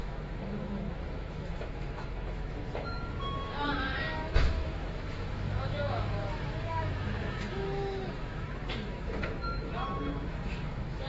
Fuzhong Rd., Banqiao Dist. - In convenience stores
Sitting inside a convenience store, Binaural recordings, Zoom H6+ Soundman OKM II
New Taipei City, Taiwan, November 2013